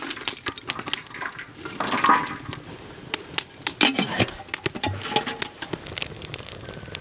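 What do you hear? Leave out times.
Firewood burning in an open fire pit, crackling with irregular sharp pops and snaps.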